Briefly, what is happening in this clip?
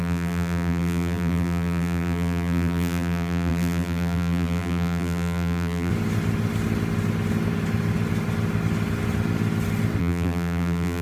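Passenger ferry's engines running at a steady cruising drone, heard on board: an even low hum that does not change.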